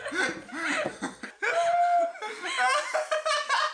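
A man and a woman laughing together.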